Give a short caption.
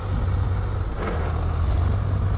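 Diesel engines of a backhoe loader and tractor running at work, the deep engine rumble swelling and easing several times.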